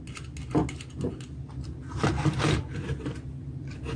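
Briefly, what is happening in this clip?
Sharp clicks and knocks from hand work on a plastic electrical switchboard: a metal tester screwdriver and a copper wire being handled against the board and the floor.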